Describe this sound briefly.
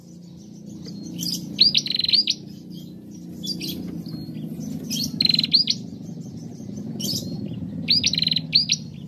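Female prenjak calling.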